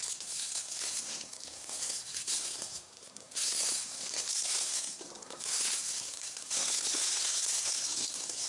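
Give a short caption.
Footsteps crunching through dry leaf litter at a walking pace.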